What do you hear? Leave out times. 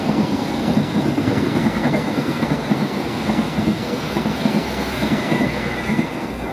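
Long-distance passenger train running straight through a station without stopping.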